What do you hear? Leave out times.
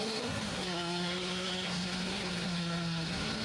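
MGA's four-cylinder engine at racing speed, heard from inside its cockpit.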